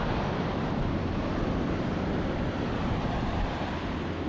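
Ocean surf breaking and washing up a flat sandy beach, a steady rushing noise, with wind buffeting the microphone.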